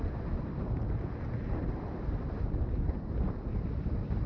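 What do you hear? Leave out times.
Wind buffeting the microphone of a camera carried on a moving road bike, a steady rushing noise heaviest in the low end.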